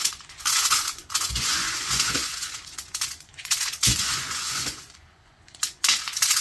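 Loose fake sprinkles being raked and pushed by hand across a metal baking tray: gritty scraping and rattling in several stretches, with one sharp click about three and a half seconds in.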